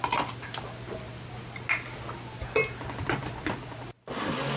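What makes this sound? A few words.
blender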